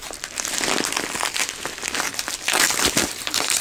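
Yellow padded bubble mailer crinkling and crackling as it is pulled open by hand: a run of irregular plastic crackles, with a louder burst about three seconds in.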